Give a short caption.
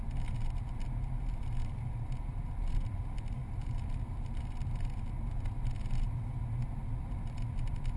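Steady low rumble of a car driving along a highway, heard from inside the cabin: road and engine noise.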